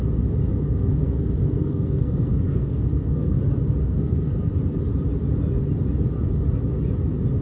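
Steady low rumble of engine and airflow noise inside the cabin of an Airbus A319-100 airliner descending on approach.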